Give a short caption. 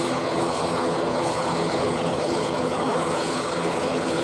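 ATR 72-600 twin-turboprop airliner's Pratt & Whitney PW127 engines and propellers running at low taxi power, a steady drone made of several steady tones that holds at one level without spooling up.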